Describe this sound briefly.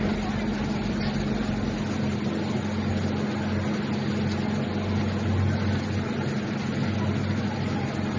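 Steady low engine hum that runs on without change, with a strong constant tone.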